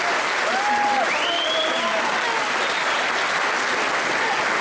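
Audience applauding steadily, with a shrill rising whistle from the crowd about one and a half seconds in.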